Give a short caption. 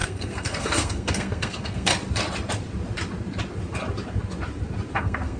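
A dog moving about and eating, making scattered light clicks and clinks, with its metal chain collar jingling. A steady low hum runs underneath.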